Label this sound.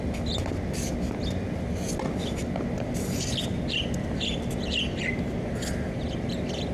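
birds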